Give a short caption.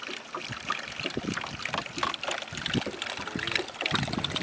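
Wind rumbling irregularly on the microphone of a small boat, with water sounds and scattered clicks and knocks of handling.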